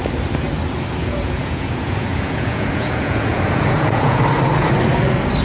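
Steady low outdoor rumble, swelling a little about three and a half seconds in.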